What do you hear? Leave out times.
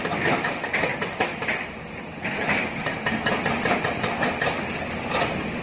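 Crawler excavators (an XCMG and a Tata Hitachi) digging broken rock: engines running under hydraulic load while the buckets scrape and lift stone, with dense clattering and knocking of rocks.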